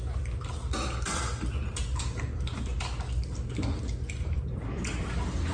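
Scattered light clicks and taps as food, wooden skewers and foil are handled while eating, over a steady low hum.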